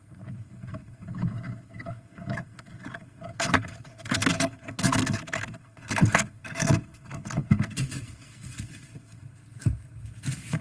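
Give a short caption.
Red squirrel scrabbling and scratching its claws on the wooden nest box at the entrance hole, heard from inside the box.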